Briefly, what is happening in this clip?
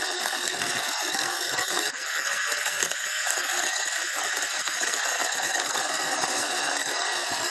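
Handheld electric angle grinder cutting into a metal plate, its motor whine and the hiss and grind of the disc biting the metal running continuously.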